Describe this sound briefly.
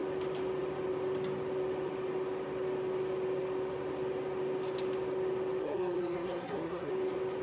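A steady hum throughout, with scattered sharp metal clicks and taps.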